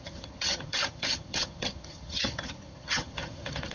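A deck of tarot cards being shuffled by hand: a quick, irregular run of short card slaps and riffles.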